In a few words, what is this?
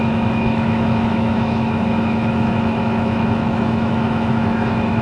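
machine hum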